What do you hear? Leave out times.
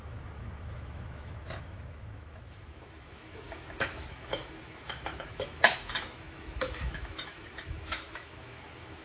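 Kitchen containers and items being handled and set down on a counter: scattered light clicks and knocks.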